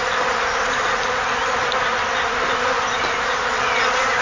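Bees buzzing in a flowering bay laurel, a steady hum of many insects foraging on its blossoms.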